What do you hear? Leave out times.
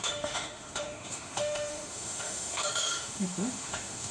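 Hot oil ladled onto ground spices and salt sizzling, with a steel ladle scraping and clinking against a steel plate.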